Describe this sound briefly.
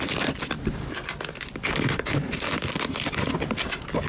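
Plastic packaging bags and wrappers being handled by hand, crinkling and rustling continuously, with many small clicks and taps and one sharper tap late on.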